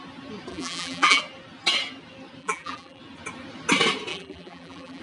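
A steel spoon clinking and scraping against a stainless steel bowl while scooping cooked broken rice. There are four sharp clinks about a second apart, and the last is the loudest.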